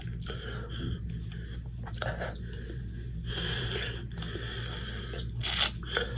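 A person chewing a mouthful of chocolate-coated ice cream cone with soft mouth sounds and breaths. Two sharp clicks come near the end.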